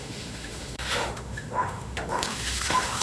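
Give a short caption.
Milky mutton bone broth poured from a ladle through a mesh strainer into an electric hot pot of raw lamb, splashing and trickling.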